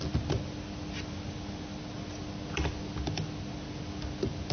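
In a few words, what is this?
keyboard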